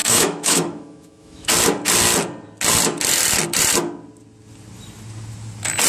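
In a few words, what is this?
cordless drill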